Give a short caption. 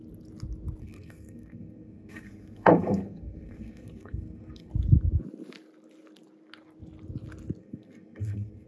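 Slime ingredients (glue, shaving foam, sequins and glitter) being stirred with a silicone spatula in a glass bowl: many small sticky clicks, with a few louder sudden sounds.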